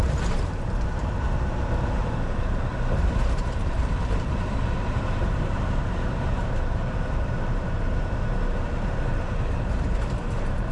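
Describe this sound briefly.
Steady in-cab drone of a Volvo semi-truck cruising at highway speed: deep diesel engine rumble mixed with tyre and road noise, with a faint steady whine over it.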